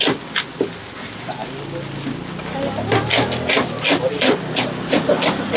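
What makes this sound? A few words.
cooking utensil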